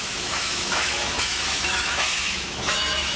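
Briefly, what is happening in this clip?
Kent KGS-63WM1 surface grinder running under power: a steady hiss over a low, even hum.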